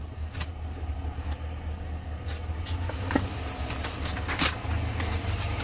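Steady low rumble of a vehicle, heard from inside it, with scattered rustles and clicks from paper pages being handled.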